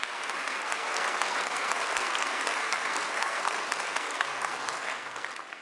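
A large audience applauding, sustained and even, then dying away near the end.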